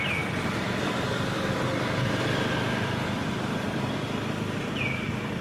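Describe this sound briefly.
Steady outdoor background hiss and rumble.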